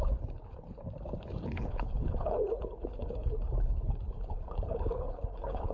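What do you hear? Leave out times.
Underwater sound over a coral reef: a low, muffled rumble of moving water with gurgles and many small clicks.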